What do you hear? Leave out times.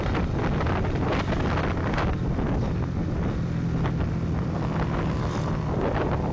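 Honda CBR150 motorcycle engine running steadily under way, its pitch shifting now and then with speed, under heavy wind buffeting on the microphone.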